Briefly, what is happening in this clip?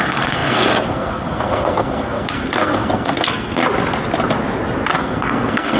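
Skateboard wheels rolling on concrete, broken by several sharp clacks of the board's tail popping and the board landing as flatground tricks are tried.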